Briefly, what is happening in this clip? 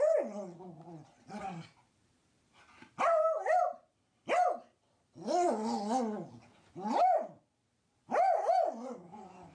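Beagle-type dog barking and growling in a post-bath frenzy, about a dozen short, throaty barks and yowls in an irregular string.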